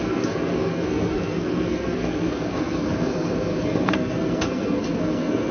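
Steady low mechanical hum, with a few faint clicks about two thirds of the way through.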